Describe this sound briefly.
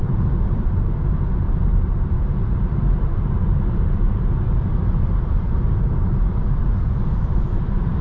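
Steady road and tyre rumble inside the cabin of a Tesla Model 3 Long Range Dual Motor cruising at motorway speed, with no engine note since the car is electric.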